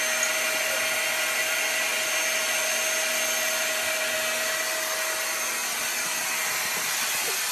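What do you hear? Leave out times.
Small electric air pump running continuously as it inflates a large vinyl swan pool float: a steady motor whine over a rush of air.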